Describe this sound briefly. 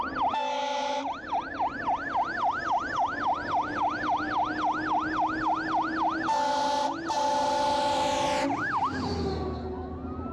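Fire truck sirens passing on a highway.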